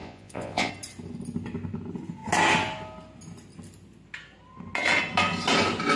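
Stainless steel plates clanking and scraping against a steel pot as it is covered with a plate for a lid: a few light knocks, one loud ringing clang about two seconds in, and a run of clanks with metallic ringing near the end.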